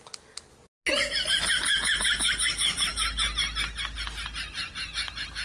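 Rapid, high-pitched laughter that starts abruptly about a second in and runs on without a break as a quick string of short pulses.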